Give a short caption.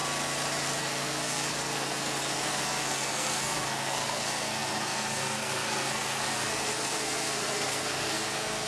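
Engine of a high-pressure drain jetter running steadily, with a hiss of water jetting through the pipe.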